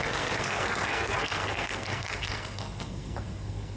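A congregation's applause dying away, the dense clapping thinning over about three seconds to a few scattered claps.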